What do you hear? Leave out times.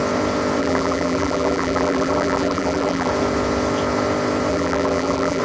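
Aquarium pump running with a steady hum of several fixed tones over a soft hiss.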